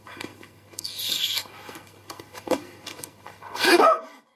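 A man's loud startled yell near the end, following a brief rustle about a second in and a few soft clicks; the sound cuts off abruptly just after the yell.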